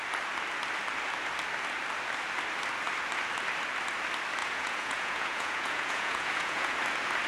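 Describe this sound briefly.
Large audience applauding steadily.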